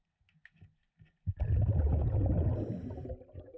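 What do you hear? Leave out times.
Underwater breathing through a diver's regulator.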